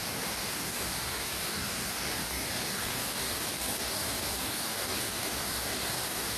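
Floodwater rushing over a waterfall and through rocky rapids: a steady, dense rush of water with no breaks.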